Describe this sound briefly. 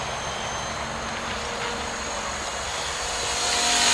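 Blade 450 3D electric RC helicopter in flight.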